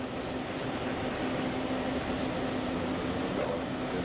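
Engine and road noise inside a moving coach: a steady drone with a constant low hum.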